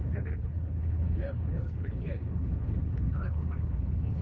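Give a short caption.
Car engine and road noise heard from inside the cabin.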